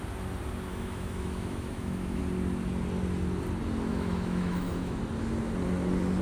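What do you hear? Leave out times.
Ambulance van's engine idling, a steady low hum with a slightly wavering pitch.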